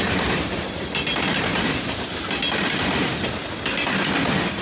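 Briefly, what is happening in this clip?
Freight cars of a passing train, tank cars and a boxcar, their steel wheels clattering over rail joints and a junction switch.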